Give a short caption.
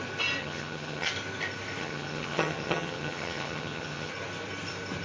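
A meat cleaver chopping goat meat on a wooden block, four sharp thuds at uneven intervals over a steady background noise.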